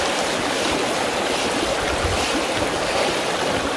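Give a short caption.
Shallow river flowing steadily over a gravel and stone bed.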